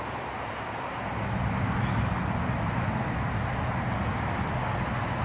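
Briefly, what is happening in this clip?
Steady rumble of distant road traffic.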